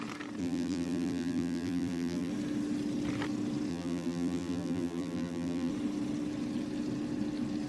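Steady hum of a running kitchen appliance fan over the sizzle of burger patties frying in a nonstick pan.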